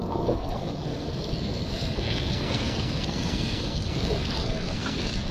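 Sea water sloshing and lapping against a surfboard right at the microphone, with wind buffeting the mic.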